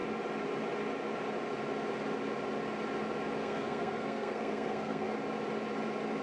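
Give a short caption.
Metal lathe running steadily while rough-turning a steel bar, its spinning chuck and drive giving a constant whine of motor and gears.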